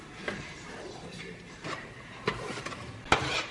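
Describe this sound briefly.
A plastic spatula scraping roasted butternut squash and sweet potato cubes off a baking sheet into a pot of curry.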